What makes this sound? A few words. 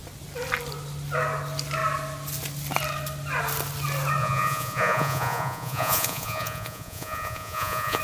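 hound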